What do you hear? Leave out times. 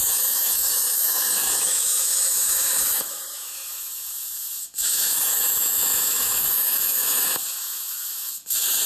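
Air plasma cutter torch cutting steel plate under CNC control.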